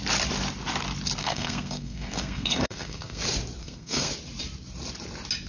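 Dry leaf litter crackling and rustling in a series of short, irregular scrapes as mushrooms are picked from the forest floor, with a knife blade scraping dirt off a mushroom stem.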